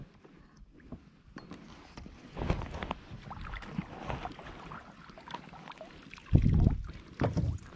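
Water splashing and sloshing as a hooked bass thrashes beside a kayak and is scooped into a landing net, with scattered clicks and knocks. A loud low thump comes about six and a half seconds in, and a smaller one about a second later.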